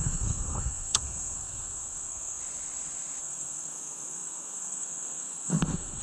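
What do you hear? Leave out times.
Steady high-pitched drone of insects, under a low rumble that swells and fades. A few sharp clicks come through as a baitcasting reel is cast and retrieved.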